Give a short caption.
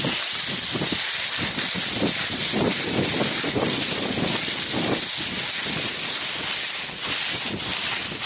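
Wind buffeting a handheld camera's microphone over a steady hiss, while feet swish through long grass and dry fallen leaves in a steady walking rhythm.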